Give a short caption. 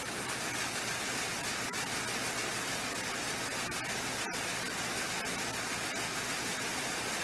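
Tractor engine and belt-driven grain auger running steadily, carrying wheat up the tube and pouring it into a gravity wagon.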